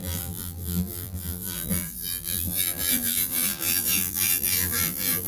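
Steel kitchen knife blade stroked back and forth across a sharpening stone: a steady run of short, gritty grinding strokes, a few a second, getting louder after about three seconds. The second side of the edge is being worked to raise a burr.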